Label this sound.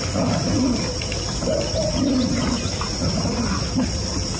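lion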